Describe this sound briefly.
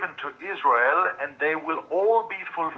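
Speech only: a man talking over a video-call line, his voice sounding thin.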